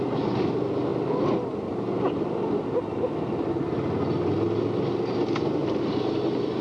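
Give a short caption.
ATV engine running steadily while the ATV is under way, a constant low drone.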